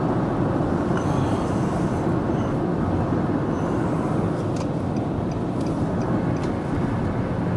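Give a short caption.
Steady road noise of a car driving along, heard from inside the cabin: an even rumble of tyres and engine with no changes, and a few faint light ticks.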